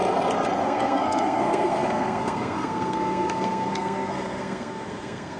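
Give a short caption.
Miniature 7.25-inch gauge diesel-outline locomotive running past with a rider, its drive giving a steady whine while the wheels click over rail joints.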